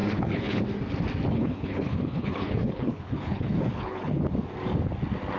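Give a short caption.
Harvard 4 trainer's Pratt & Whitney R-1340 nine-cylinder radial engine running at low power as the aircraft comes in to land, touches down and rolls out, with heavy wind buffeting on the microphone.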